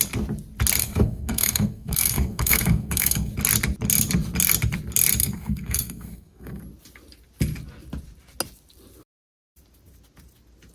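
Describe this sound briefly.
Hand socket ratchet clicking in quick runs as it backs the 15/16 preload nut off the MerCruiser U-joint shaft assembly.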